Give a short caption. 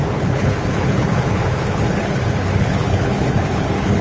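Steady drone of a Władimirec T-25 tractor's diesel engine and the Bizon Z020 combine's cutting and threshing machinery running at a constant speed while harvesting wheat, heard from the driver's seat.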